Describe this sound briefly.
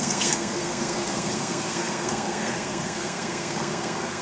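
Saucepan of water with noodles at a boil, a steady rushing noise, while a wooden spoon stirs the noodles with a few light knocks against the pan.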